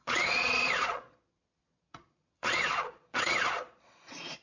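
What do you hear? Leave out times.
Food processor pulsed in seven short bursts, each motor whine rising as it spins up and dropping as it stops, working pie crust dough while cold water is drizzled in.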